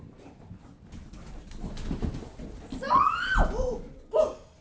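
English bulldogs play-fighting: low, rough grumbling, then about three seconds in a loud pitched vocalization that rises and falls in pitch for about a second, and a shorter call near the end.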